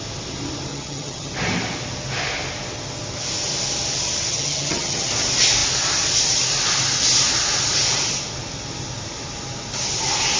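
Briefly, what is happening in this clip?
CNC vertical machining centre running with a steady low hum.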